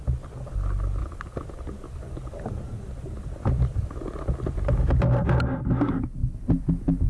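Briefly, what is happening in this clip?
Muffled low rumble of water moving, heard through an underwater camera.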